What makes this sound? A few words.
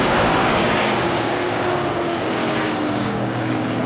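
race cars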